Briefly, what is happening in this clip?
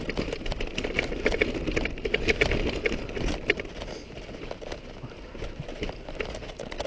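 Mountain bike rolling over a rough dirt and gravel trail: tyre noise on loose ground with irregular clicks, knocks and rattles from the bike.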